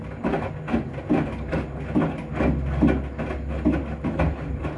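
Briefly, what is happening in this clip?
Front-loading washing machine turning its drum in a wash tumble: wet towels and water sloshing and flopping over a steady motor hum.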